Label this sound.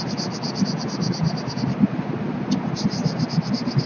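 pencil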